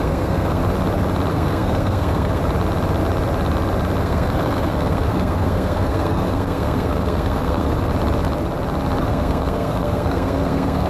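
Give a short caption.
Comco Ikarus C42C microlight's engine and propeller droning steadily in flight, heard inside the cockpit.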